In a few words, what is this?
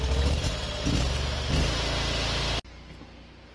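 jetter engine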